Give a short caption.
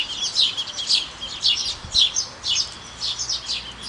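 Ducklings feeding from a dish of dry mash: a dense, fast patter of small high clicks as their bills peck and rustle through the feed.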